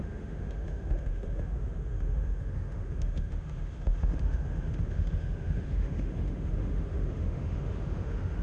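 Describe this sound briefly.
HO-scale model train rolling along the track, carrying the camera.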